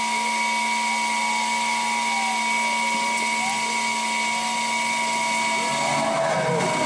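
A steady electrical hum with a constant high whine over it, and a brief louder muffled noise about five and a half seconds in.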